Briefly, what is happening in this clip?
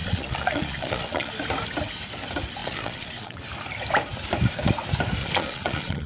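Wooden stick stirring catalysed epoxy primer thinned with lacquer thinner in a metal paint can: the liquid swishes and the stick knocks irregularly against the can.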